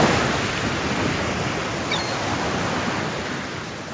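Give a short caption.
Sea surf.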